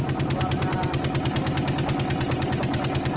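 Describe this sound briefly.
Small fishing boat's engine running steadily under way: a rapid, even beat over a steady drone.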